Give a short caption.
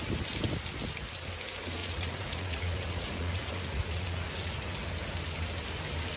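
Heavy rain pouring onto a flooded street, a steady dense hiss of drops hitting standing water.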